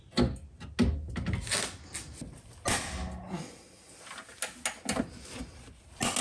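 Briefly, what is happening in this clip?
Metal clinks, clicks and knocks of tools and suspension parts being handled at a car's front upper control arm. Scattered small clicks and rustles run between a few sharp metallic knocks.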